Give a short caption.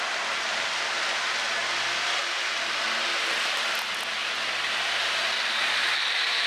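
HO scale model trains running on the layout.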